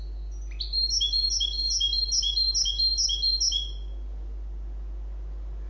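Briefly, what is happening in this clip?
Goldfinch × canary hybrid (mule) singing: a few soft high notes.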